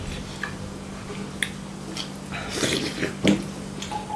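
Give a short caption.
Close-miked eating by hand: chewing, with scattered short wet mouth clicks and smacks as soft dhindo and yak meat are pinched from the plate and eaten. A faint steady low hum runs underneath.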